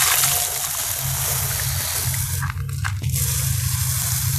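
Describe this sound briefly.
Hands squishing and sloshing wet crumbled stone and dirt in a tub of water, with many small crackles and splashes.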